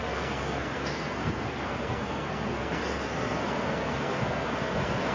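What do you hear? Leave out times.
Small ankle-to-shin surf breaking and washing on a sandy beach, a steady even wash of waves with wind on the microphone.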